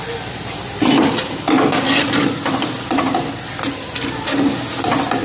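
A perforated metal slotted spoon scraping and clinking against a metal kadai while lifting fried jackfruit fritters out of the oil: a scattering of light knocks and scrapes over a low background.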